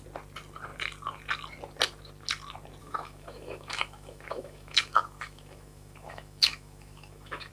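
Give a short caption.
Close-up chewing of a mouthful of rice and fried fish.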